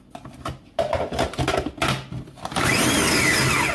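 Small electric food processor pulsed to chop canned chickpeas. A few plastic clicks and knocks come first as the lid is pressed on. About three seconds in, the motor runs briefly with a whine that rises and then falls, and it cuts off near the end. It is run in short bursts so the chickpeas stay chunky.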